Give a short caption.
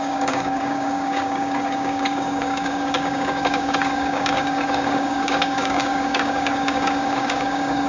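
Brother EX660 computerized sewing machine's motor spinning the bobbin winder at a steady speed, winding thread onto the bobbin: a steady hum with two steady tones and scattered light ticks.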